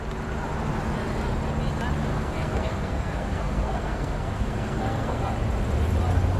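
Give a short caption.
City street ambience.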